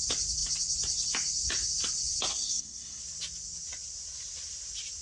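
A steady, high-pitched insect chorus trilling, which drops in level about halfway through. A run of light, sharp snaps or ticks, a few a second, sounds over it in the first half.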